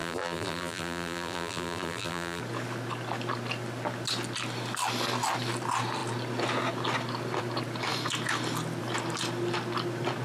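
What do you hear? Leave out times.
A person chewing a mouthful of food close to the microphone, with irregular sharp clicks and smacks of the mouth, over a faint steady low hum.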